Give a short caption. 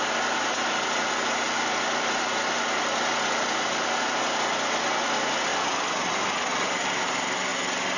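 Yamaha EF2800i inverter generator's single-cylinder four-stroke engine running steadily at full speed, economy mode off.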